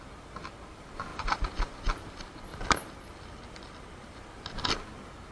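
Keys jangling in short bursts, with a single sharp click between them.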